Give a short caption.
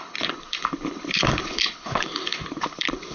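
Footsteps crunching and scraping over loose slate rubble, an irregular run of crunches with a few louder steps.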